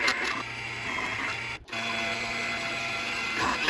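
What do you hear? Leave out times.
Proxxon MF70 mini mill running.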